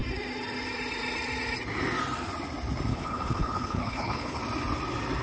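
Motorboat engine running steadily, its pitch dropping a little about two seconds in.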